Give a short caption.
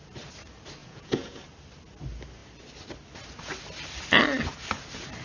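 Close-up handling of cross-stitch fabric and a plastic embroidery hoop during hand stitching: scattered soft rustles of the cloth, with small taps and clicks as the needle is worked and the hoop is handled.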